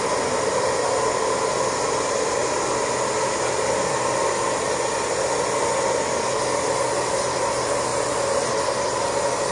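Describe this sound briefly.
Compressed air rushing steadily through an inflation hose into a rubber ship-launching airbag, a loud even hiss.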